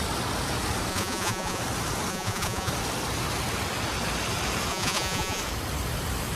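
Large fountain's water jets splashing in a steady, even rush.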